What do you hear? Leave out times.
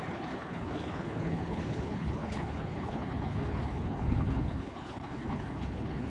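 Container freight train hauled by an Aurizon diesel locomotive, its engine drone steady as the wagons roll by, with a few sharp clicks from the wheels and couplings.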